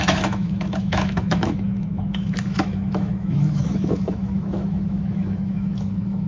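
Boiled peanuts in the shell dropping from a wire mesh skimmer onto a paper plate: a scatter of light clicks and taps in the first three seconds, fewer and fainter after, over a steady low hum.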